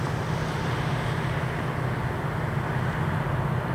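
Distant EMD GP40-2W and GP40 diesel locomotives of an approaching freight train, a steady low engine rumble.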